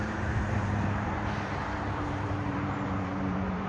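Steady roar of a Korean Air Cargo Boeing 777 freighter's jet engines as it moves along the runway, mixed with traffic noise.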